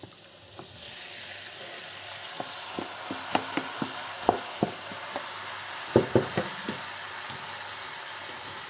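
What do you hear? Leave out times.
Chopped beef tripe hitting a pot of hot oil with onion, chorizo and paprika.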